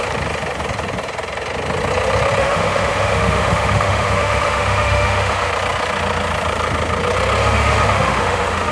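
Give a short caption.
Desta forklift's engine running as it is driven, the pitch rising and falling with the throttle.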